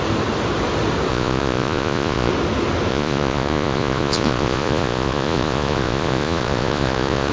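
Stream water rushing steadily, an even noise of fast-flowing, foaming water.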